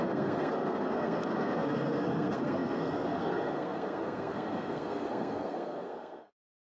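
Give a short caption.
Rumble of a train that has just run through the station, slowly fading as it draws away, with a few faint ticks.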